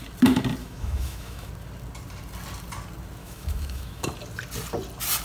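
A sharp metallic clank on a stainless steel pot of water about half a second in, then a few light knocks and a short swish near the end as wooden chopsticks go into the pot.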